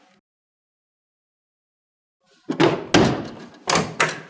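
Hard plastic cover panel on a Lexmark C6160 printer's staple finisher being set down and pressed into place. About three seconds in come two sharp plastic knocks close together, then two more about a second later.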